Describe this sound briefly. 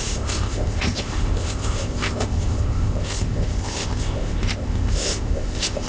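Trading cards being slid and flicked off a stack one by one in the hands: irregular soft snaps and rustles of card stock, over a low steady hum.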